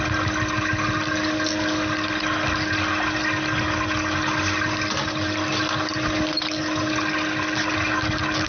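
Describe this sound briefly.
Steady machine hum with a water-like rushing noise, scattered with small clicks and taps of plastic drip tubing and fittings being handled.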